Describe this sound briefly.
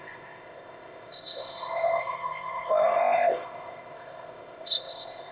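Wrestling arena sounds.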